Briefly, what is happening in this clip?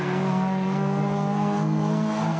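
Several Mitjet 2L and Superturisme racing cars passing one after another. Their engines rise and drop in pitch as they accelerate and shift through six-speed sequential gearboxes.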